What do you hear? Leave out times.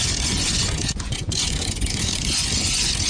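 Steady noise aboard a boat at sea: a low rumble under a hiss of wind and water.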